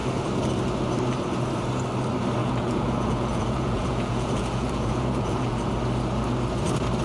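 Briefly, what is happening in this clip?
Car engine and tyre noise heard from inside the cabin while driving at road speed: a steady low hum over an even road rush.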